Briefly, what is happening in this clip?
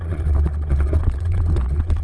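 Wind buffeting and tyre rumble picked up by a handlebar-mounted camera on a cyclocross bike riding over dirt and gravel.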